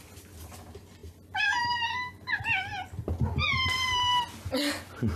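Domestic cat meowing several times in a row, drawn-out meows about a second apart starting one and a half seconds in, with a louder short cry near the end.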